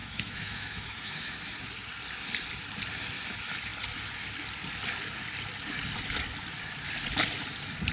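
Floodwater from an overflowing creek running steadily across a flooded woodland trail, an even rushing wash, with a few faint knocks near the middle and near the end.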